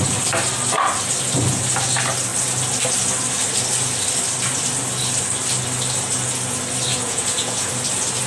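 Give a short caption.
A few light knocks and handling sounds of a knife and pastry sheets on a tabletop.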